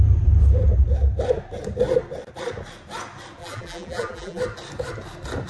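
Hacksaw cutting through copper pipe: fast, even back-and-forth strokes starting about a second in. Before that, a low steady hum.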